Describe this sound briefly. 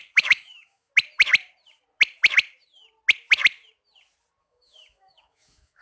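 Quail calling.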